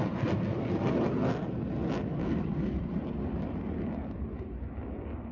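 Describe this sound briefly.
Loud jet engine noise from a pair of fighter jets passing overhead.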